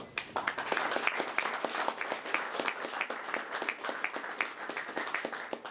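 Audience applauding. The clapping starts about half a second in as dense, irregular claps.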